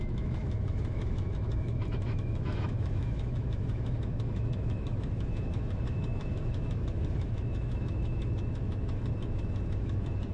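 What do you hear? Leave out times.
TEM2 diesel locomotive's six-cylinder PD1M diesel engine running steadily, heard from the cab as a loud, even low drone.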